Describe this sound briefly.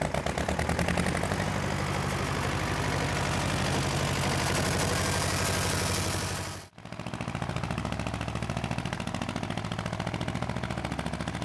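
Ursus C-330 tractor's two-cylinder diesel engine chugging steadily under load while it pulls a plough through the soil.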